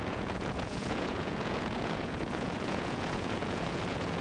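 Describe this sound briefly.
Camera drone's motors and propellers whirring steadily, their pitch shifting a few times as it holds and drifts.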